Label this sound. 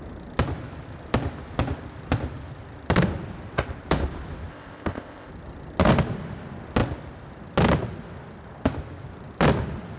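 fireworks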